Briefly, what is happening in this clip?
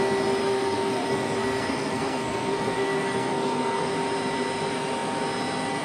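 Hoover SteamVac Widepath upright carpet cleaner running steadily as it is worked across carpet, a constant motor whine over an even rushing suction noise.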